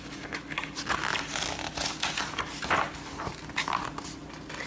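Paper pages of a picture book being handled and turned: a run of irregular rustles and soft clicks, strongest between about a half and four seconds in.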